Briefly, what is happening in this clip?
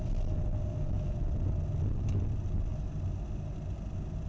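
A motor vehicle's engine running steadily at low speed, with a heavy low rumble and a faint engine note that rises and falls slightly.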